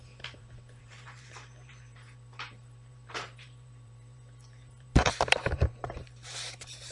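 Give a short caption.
Someone moving about and handling things out of view.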